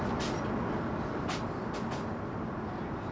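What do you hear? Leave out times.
Steady cabin rumble of an Airbus A340-300 in cruise, from its four engines and the airflow.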